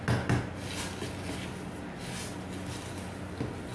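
Wooden spatula knocking twice in quick succession against a stainless steel saucepan as dry spaghetti is pressed down into boiling water, with a softer knock near the end. A steady low hum runs underneath.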